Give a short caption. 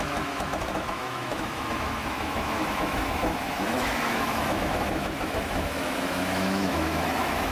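BMW F80 M3's twin-turbo 3.0-litre S55 straight-six running on a chassis dyno.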